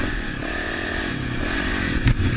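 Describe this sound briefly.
Dirt bike engine running and revving up and down while ridden over a rough off-road track, with scattered knocks and clatter from the bike over bumps.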